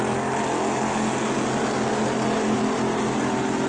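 Several dirt-track stock cars racing at full throttle, their engines running together as a loud, steady drone.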